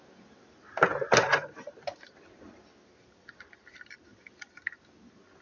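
Light plastic clicks and taps from a toy train engine being handled and turned over in the hand: a small cluster about a second in, then scattered faint ticks.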